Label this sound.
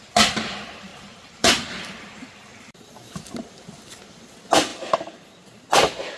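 hoe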